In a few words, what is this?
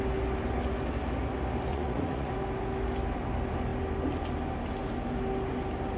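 vehicle engine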